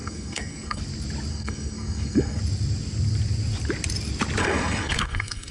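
A topwater fishing lure splashing on the water's surface as it is worked on a spinning rod. There are a few sharp splashes, the loudest about five seconds in, over a low steady rumble.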